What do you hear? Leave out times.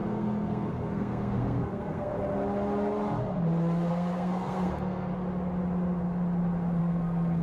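Lamborghini Gallardo LP560-4's 5.2-litre V10 through an Armytrix valved exhaust, heard from inside the cabin while driving.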